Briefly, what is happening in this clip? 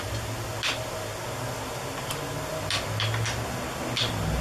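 About seven sharp metal clicks at irregular intervals from a socket and long-handled wrench at the crankshaft bolt of an LS V8 block with its timing chain fitted.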